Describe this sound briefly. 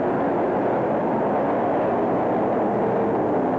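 A field of stock car engines running hard around the track: a loud, steady drone of many engines at once, with no single car standing out.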